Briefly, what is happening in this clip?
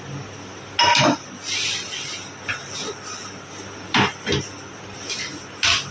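Containers and puja items being handled: a few sharp knocks and clatters.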